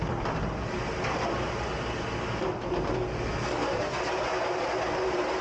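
Commercial pre-rinse spray nozzle blasting water onto a sheet pan and the stainless steel dish counter: a loud, steady rushing hiss.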